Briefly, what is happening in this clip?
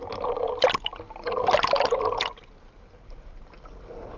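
Seawater sloshing and splashing against a camera held at the water's surface.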